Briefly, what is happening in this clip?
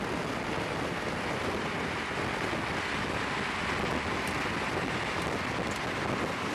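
Lamborghini Huracán's V10 engine running as the car drives along at steady speed.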